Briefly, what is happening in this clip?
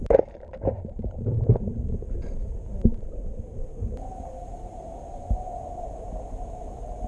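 Heard through an underwater microphone in a pool: a steady low rumble and gurgling of water.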